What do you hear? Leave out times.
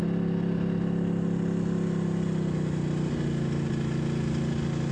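Engine of a tracked off-road machine running steadily as it travels slowly over a packed snow trail.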